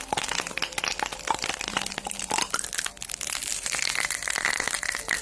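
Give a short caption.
Dense, continuous crackling and clicking of long acrylic fingernails tapping and scratching right up against a furry windscreen microphone.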